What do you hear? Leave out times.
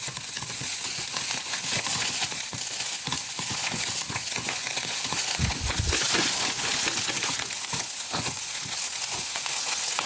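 Popcorn popping in hot oil in a covered pan: a dense, steady crackle of many rapid pops over a sizzle.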